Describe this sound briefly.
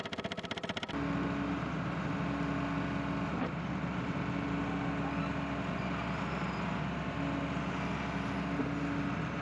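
Tracked excavator's engine running while its hydraulic breaker hammers a steel bar into the ground.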